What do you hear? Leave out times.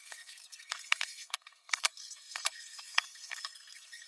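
Cleaver chopping vegetables on a wooden chopping board: irregular sharp knocks of the blade striking the board.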